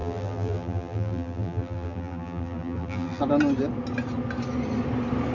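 A metal spoon scraping and clinking inside a small stainless-steel tiffin box while eating from it, with a handful of sharp clinks between about three and four and a half seconds in, over a steady background hum.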